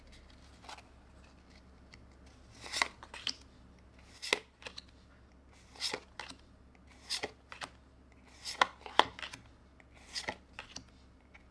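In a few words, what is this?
trading cards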